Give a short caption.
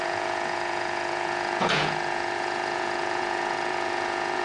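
Small model multi-cylinder Stirling engine running fast and steadily, a whirring mechanical sound of its cranks, rods and pistons at an even speed.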